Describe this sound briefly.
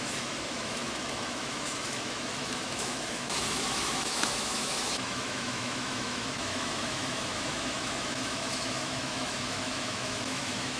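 Steady hum and hiss of a running fan.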